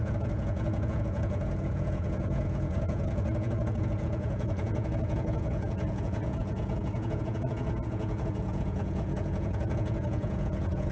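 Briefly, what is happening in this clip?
Outboard motor running steadily out of the water, its exhaust piped through a stovepipe elbow into a bucket of water that muffles it.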